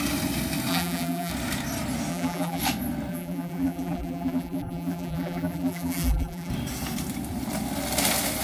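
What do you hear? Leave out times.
Wacker Neuson ET65 excavator's diesel engine running steadily under load while its hydraulic forestry mulcher spins into brush.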